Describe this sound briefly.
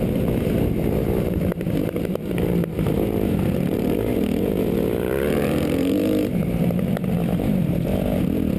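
Motocross bike engine revving up and falling back over and over as it is ridden hard around a dirt track, heard close from the rider's own bike.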